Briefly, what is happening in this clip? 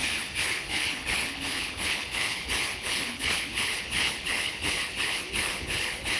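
C11 325 steam locomotive hissing steam.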